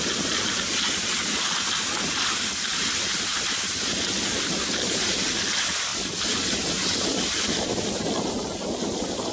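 Wind rushing over the microphone of a camera moving downhill on skis, with the hiss of skis sliding on packed snow.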